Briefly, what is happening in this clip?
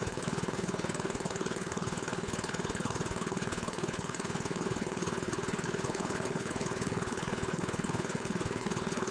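Motorcycle engine idling steadily at an even speed, with no revving.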